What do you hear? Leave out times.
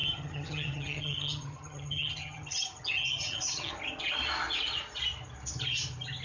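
Caged exhibition budgerigars chattering and squawking in quick, dense bursts of chirps.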